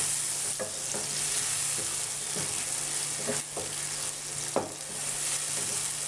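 Chicken pieces frying and sizzling in an oily tomato-and-spice masala in a non-stick pan, while a wooden spoon stirs and now and then knocks and scrapes against the pan.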